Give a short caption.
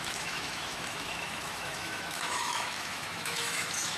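Two whole catla fish sizzling in hot oil and masala gravy in a large pan, a steady frying hiss. A few short scrapes of a metal spatula against the pan break in now and then.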